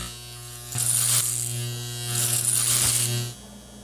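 A steady low buzzing hum with two swells of hiss, the hum stopping shortly before the end.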